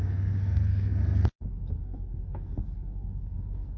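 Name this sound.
car engine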